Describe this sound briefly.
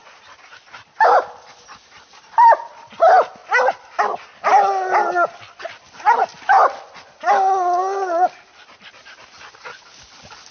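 Coonhounds barking treed at the base of a tree: a steady run of short chop barks broken by several long, drawn-out bawls.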